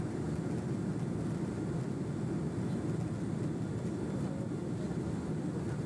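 Steady low roar of an airliner's jet engines and rushing air, heard inside the passenger cabin in flight shortly after take-off.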